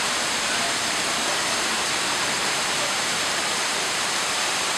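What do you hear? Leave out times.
Heavy tropical rain pouring down steadily, with water gushing off rooftop drain spouts onto sandy ground: an even, unbroken rush of water.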